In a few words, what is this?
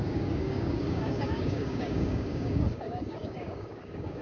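roller coaster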